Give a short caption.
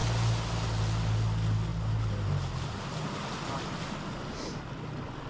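Boat engine running under way, with water rushing along the hull and wind on the microphone.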